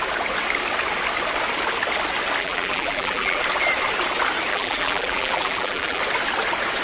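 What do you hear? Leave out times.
Steady even hiss with a few faint clicks scattered through it.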